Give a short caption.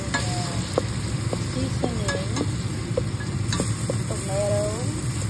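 Chopped tomatoes, onion and garlic sizzling in a hot stainless steel pan while being stirred, with the utensil scraping and giving short squeaks against the metal.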